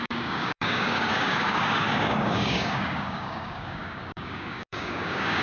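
Steady outdoor rushing noise that slowly swells and fades, broken four times by split-second total audio dropouts from a choppy live stream.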